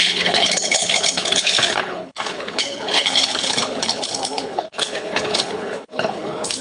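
Ice cubes clattering and clinking as they are dropped into tall glass pitchers, in several short takes that cut off abruptly.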